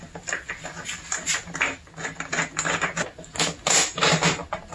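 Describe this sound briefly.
Socket ratchet clicking in quick runs of rapid clicks as the shroud bolts are driven into the repaired tank nuts, which now hold without spinning.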